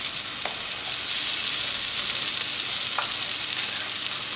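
Salmon fishcakes and cherry tomatoes sizzling steadily in vegetable oil in a frying pan, with two light clicks of a slotted spatula against the pan as the cakes are turned.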